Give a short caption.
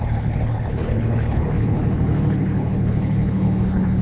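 Kubota L3400 compact tractor's three-cylinder diesel engine running steadily, growing gradually louder.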